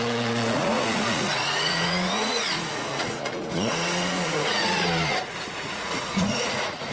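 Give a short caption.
Bilcross race cars driven hard through a corner, one after another. The engines rev up and drop off again and again as the throttle is worked.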